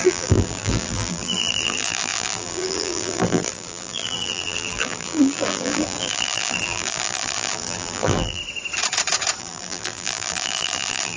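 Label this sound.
insects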